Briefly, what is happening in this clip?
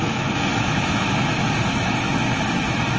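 Flash-flood torrent of muddy water rushing down a mountainside and over a road: a steady, loud, churning rush of water with no break.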